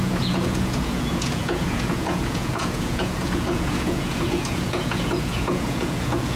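Screwdriver backing steel screws out of a metal lathe's slide: faint, irregular small clicks and ticks, roughly two a second, over a faint steady low hum.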